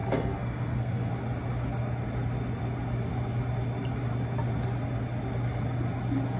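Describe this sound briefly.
A steady low mechanical hum, like a kitchen fan or appliance running.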